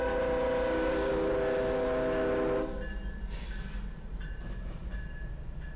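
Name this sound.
train horn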